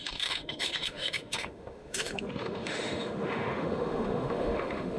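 Hard clicks and scrapes of shell against rock as a shell is pried loose, a quick cluster over the first two seconds, then a steady soft rushing hiss.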